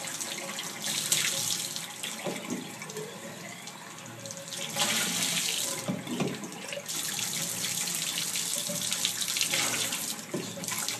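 Bathtub faucet running, the water splashing into and over a plastic DI filter cartridge housing that is being rinsed and shaken under the stream to flush out spent deionisation resin. The splashing gets louder about four and a half seconds in, with a few light knocks of the plastic housing.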